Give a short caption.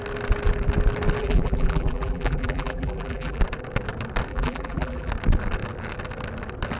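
Wind buffeting the microphone of a camera riding along a paved path, in irregular gusts over a steady rolling rumble.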